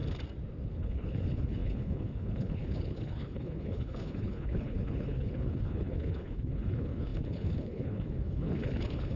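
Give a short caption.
Downhill mountain bike's tyres rolling fast over gravel and packed dirt, mixed with wind buffeting the helmet camera's microphone as a steady loud rumble.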